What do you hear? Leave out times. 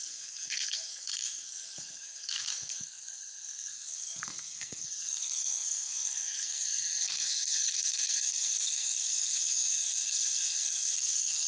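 A running Lego Technic model.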